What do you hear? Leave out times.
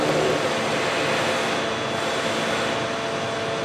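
1000-tonne hydraulic press running with a steady hum of several fixed tones as its upper block presses a red-hot steel plate into shape.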